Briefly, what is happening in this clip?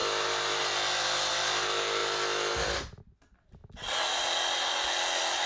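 Two Ryobi 18V cordless reciprocating saws run unloaded in the air, one after the other.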